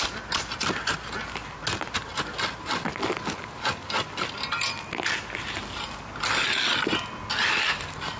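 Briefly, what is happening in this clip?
Steel bow rake dragged through crushed stone gravel to spread and level it: repeated scraping strokes with sharp, irregular clicks and clinks of stones against the metal tines.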